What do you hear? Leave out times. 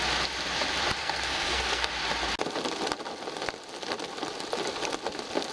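Heavy rain pouring steadily onto leaves and paving, with water streaming and dripping off the branches.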